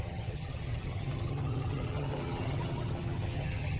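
Solis 5515 tractor's diesel engine running steadily and hard under the load of a harrow dragged through dry soil.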